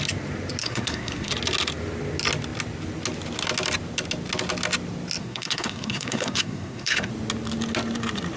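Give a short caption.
Irregular small clicks and taps as screws are taken out of a Dell Inspiron 3558 laptop's plastic bottom case with a screwdriver and handled into small plastic cups.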